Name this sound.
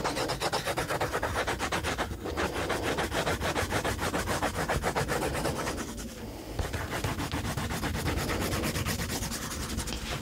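drawing on paper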